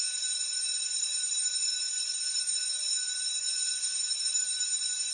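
Electric bell ringing continuously at a steady level, cutting in suddenly just after the start: a dispersal bell marking the end of the assembly.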